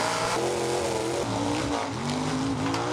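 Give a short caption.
Off-road truck engines revving hard, their pitch rising and falling again and again, more than one engine at a time.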